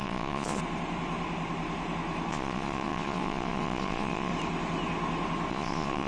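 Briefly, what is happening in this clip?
Diesel locomotive idling in a rail yard: a steady, unchanging engine drone with a constant low hum.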